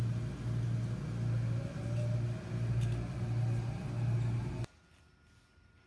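Subway train running, heard from inside the car: a loud low rumble that pulses about every three quarters of a second, with a faint rising motor whine, cutting off suddenly about five seconds in. After that, a quiet room.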